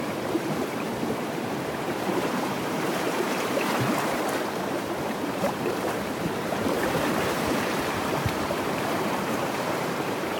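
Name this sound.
waves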